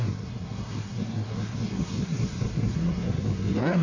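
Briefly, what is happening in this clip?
Suzuki GSX-S750's inline-four engine with an aftermarket Yoshimura muffler, idling in neutral and given two runs of about five quick throttle blips, each revving up and dropping straight back to idle.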